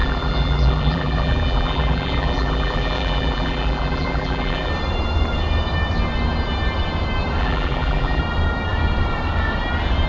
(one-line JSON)
{"title": "仁和步道, Hukou Township, Hsinchu County - Under the high speed railway", "date": "2017-08-12 17:43:00", "description": "Under the high speed railway, traffic sound, An old man practicing playing the suona below the track", "latitude": "24.88", "longitude": "121.07", "altitude": "143", "timezone": "Asia/Taipei"}